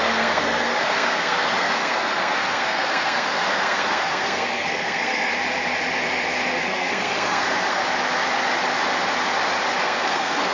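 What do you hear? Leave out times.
Mazak Quick Turn Nexus 200 CNC lathe spindle spinning its three-jaw chuck with no cutting: a steady mechanical whir carrying a few steady tones, which shift a couple of times.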